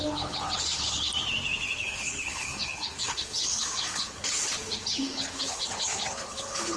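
Outdoor ambience of insects chirping in quick, even pulses, about six a second, with birdsong. A long, high, falling whistle-like call runs from about one to three seconds in.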